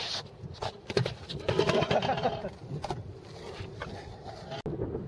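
Freestyle scooter wheels rolling and scraping on a concrete skatepark, with a burst of clattering knocks and scrapes about one to three seconds in, as a rider bails and the scooter hits the concrete.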